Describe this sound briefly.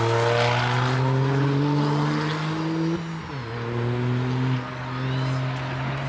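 Toyota GR Yaris's 1.6-litre turbocharged three-cylinder engine accelerating hard on track.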